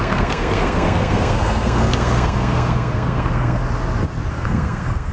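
Wind rumbling on the microphone over a low, steady hum from a distant train that grows a little louder through the middle.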